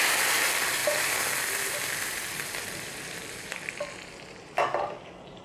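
Hot desi ghee tadka with browned onions and cumin poured onto cooked chana dal, hitting it with a loud sizzle that slowly dies away. Two short knocks near the end.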